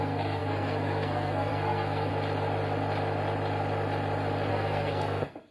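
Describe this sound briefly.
Krups Virtuoso XP442C espresso machine's 15-bar pump running steadily with a hum while it pulls espresso through a two-spout portafilter into two glasses.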